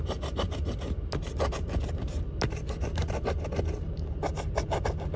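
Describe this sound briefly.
A coin scratching the coating off a lottery scratch-off ticket.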